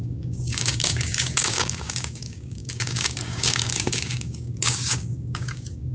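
Clear plastic stamp packaging crinkling and rustling in irregular crackles as a stamp sheet is handled and slid out of its cellophane sleeve.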